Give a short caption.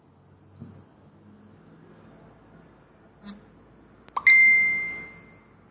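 Wooden puzzle pieces tapping on a glass tabletop: a light tap.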